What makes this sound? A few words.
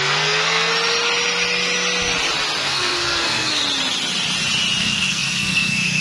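hammer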